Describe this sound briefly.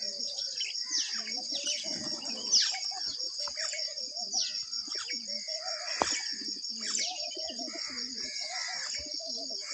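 Birds calling: small birds chirping while rock pigeons coo, with now and then a flutter of wings, over a steady high-pitched drone.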